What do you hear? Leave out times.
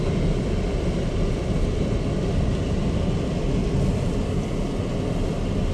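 Steady low road and tyre noise with engine hum inside the cabin of a Chery Tiggo 7 Pro driving along a wet, unpaved forest road.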